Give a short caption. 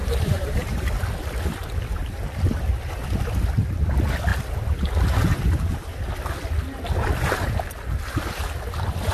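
Wind buffeting the microphone in an uneven low rumble over the steady rush of a shallow river flowing over stones.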